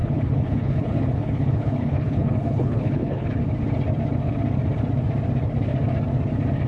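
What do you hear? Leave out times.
Steady low drone of a boat's engine running at a constant speed, unchanging throughout.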